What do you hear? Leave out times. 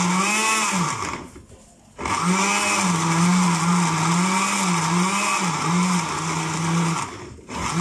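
Countertop blender motor running in three bursts as it chops banana and carrot chunks in milk.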